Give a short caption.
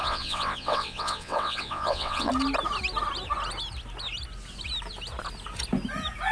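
A brood of native chicks peeping continuously in quick high notes.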